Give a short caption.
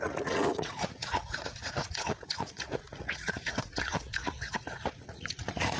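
Close-up crunching and chewing of a chunk of fluffy freezer frost, many crisp crackles in quick succession.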